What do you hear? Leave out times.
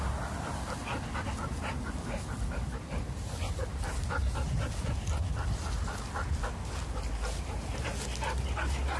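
Golden retriever panting, a steady run of quick breaths.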